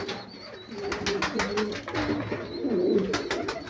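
Domestic Sefiannos pigeons cooing: low, wavering coos that overlap one another throughout. Clusters of sharp clicks come about a second in and again near the end.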